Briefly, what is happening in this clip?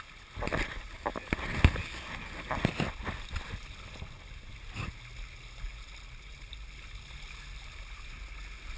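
Choppy seawater rushing and splashing against the hull of a Hobie Wave sailing catamaran under way, with a low rumble of wind on the microphone.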